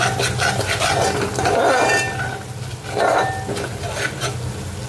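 A metal spoon stirs and scrapes a thick onion-and-coconut paste around a metal pot in a series of uneven strokes. The loudest strokes come about two seconds in and again a little after three seconds.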